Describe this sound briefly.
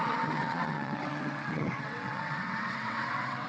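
A car's engine revving hard, its pitch rising and falling, with tyres squealing as it slides through a drift.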